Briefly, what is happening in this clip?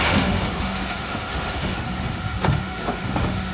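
Dennis Elite 6 Twinpack refuse truck at work on recycling: its Terberg bin lifters tip blue bins, with cans, plastics and glass clattering into the hopper and the plastic bins knocking, over the steady whine and run of the truck's machinery.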